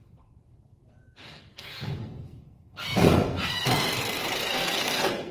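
Power drill running in short bursts, then a longer run of about two and a half seconds with a whine that rises as it spins up, driving into the wooden shelf frame.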